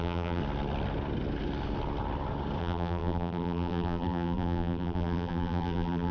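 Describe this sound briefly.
Steady drone of a large engine: a low hum of several steady tones that never changes, under a rushing hiss.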